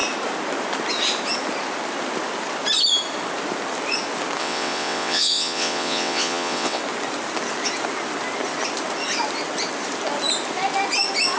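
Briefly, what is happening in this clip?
Steady rain falling, with birds chirping over it in short, sharp high calls.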